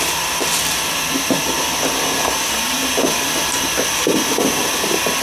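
Kittens romping: soft thuds and taps from paws landing and batting on carpet and scratching pads, with a cluster of louder knocks about four seconds in, over a steady background hiss.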